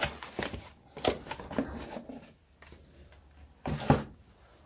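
Hands handling a cardboard box and its fitted cardboard insert, with scattered rustling, scraping and light clicks as a plastic handheld thermometer is lifted out. There is a short, louder knock about four seconds in and another near the end.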